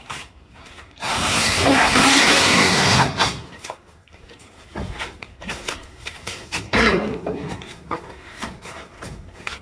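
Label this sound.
power drill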